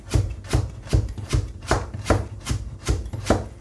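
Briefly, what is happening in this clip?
Kasumi nakiri knife chopping carrot into thin julienne strips against a cutting board. A few separate knocks come first.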